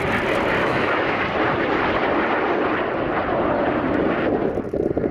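Canadair CT-114 Tutor jet trainers flying past in formation: the steady rushing noise of their turbojet engines, which thins and wavers near the end.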